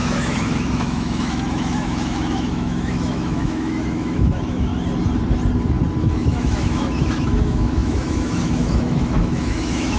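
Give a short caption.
Radio-controlled four-wheel-drive cars racing around a track: high-pitched motor whine and tyre noise that swells and fades as they pass, over a steady low hum, with a couple of sharp knocks.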